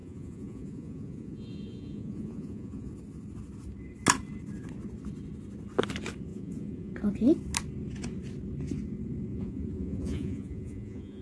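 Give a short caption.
Coloured pencil scratching on paper and the drawing sheet being handled.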